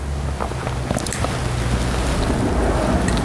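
A man drinking from a wine glass: faint sips and swallows over a steady low hum, with one small sharp click a little over half a second in.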